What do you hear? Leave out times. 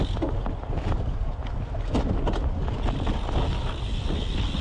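Wind buffeting the microphone of a seat-mounted camera on a racing cyclocross bike, with the bike rumbling and rattling over rough ground.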